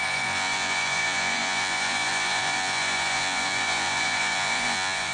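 Small CNC engraving machine's high-speed spindle running steadily with a high whine, a 0.5 mm two-flute end mill milling copper sheet. The sound fades out near the end.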